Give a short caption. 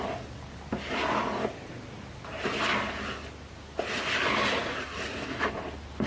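Spatula scraping and folding thick pandan cake batter in a plastic mixing bowl, in slow repeated swishing strokes. There are a few sharp knocks of the spatula against the bowl.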